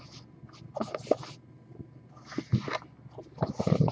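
Shrink-wrapped cardboard trading-card boxes handled and turned over in the hands: several short bursts of plastic wrap crinkling and rustling, with a few light taps.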